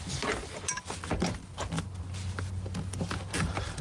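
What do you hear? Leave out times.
Small clicks and scrapes of a seat bolt being threaded in by hand.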